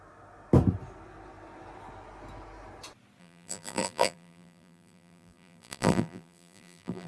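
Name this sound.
liquid pouring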